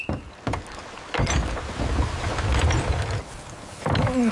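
A short shrill whistle blast, then the low rumbling and knocking of a heavy wooden gun carriage being rolled out for about two seconds. A brief shout comes near the end.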